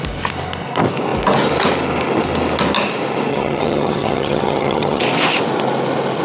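Cookware and utensils clink and knock against a wok and frying pan a few times. A steady hiss follows from about two and a half seconds in, typical of marinated chicken starting to cook in a dry hot pan.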